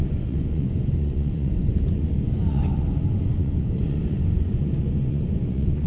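Steady low rumble of a Toyota Hilux Surf driving slowly, heard from inside its cabin, with a few faint clicks.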